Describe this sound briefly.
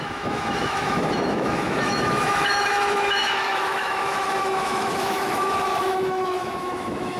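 CSX freight locomotive's air horn.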